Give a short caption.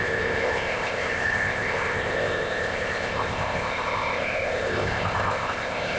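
Clark forklift's engine running under load, carrying a stack of wooden pallets.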